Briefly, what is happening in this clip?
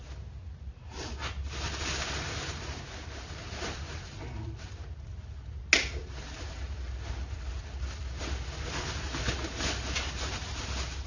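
Hands working on a steel motorcycle shipping crate: scattered small clicks and faint rustling.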